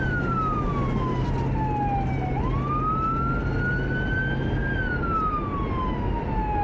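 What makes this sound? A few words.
siren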